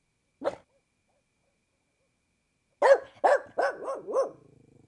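Pit bull barking: one short bark, then a quick run of about five barks near the end, the last fading into a faint low rumble.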